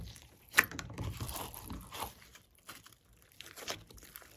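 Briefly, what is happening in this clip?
Hands kneading, squashing and stretching glossy slime mixed with foam beads and glitter, a dense run of small sticky clicks and squelches.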